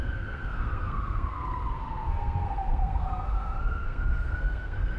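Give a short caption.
An emergency vehicle siren wails over the low rumble of city traffic.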